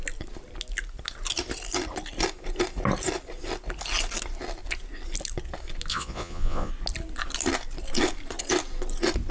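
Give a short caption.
Potato chips being bitten and chewed, with many sharp, crisp crunches one after another.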